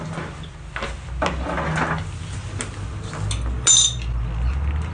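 A hose being worked onto a radiator's metal drain-off valve: light scrapes and knocks, with one sharp metallic clink about four seconds in.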